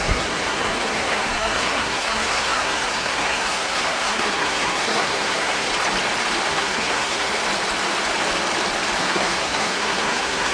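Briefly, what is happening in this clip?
Water from rock waterfalls splashing steadily into a backyard swimming pool, a continuous rushing, splashing sound.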